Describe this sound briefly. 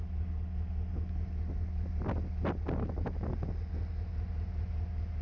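Steady low drone of a ship's engine underway.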